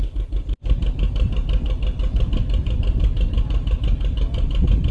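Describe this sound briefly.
Narrow boat's diesel engine running steadily under way, with an even, rapid low beat.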